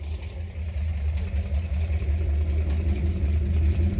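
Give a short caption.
Deep, steady exhaust rumble of car engines idling and rolling slowly.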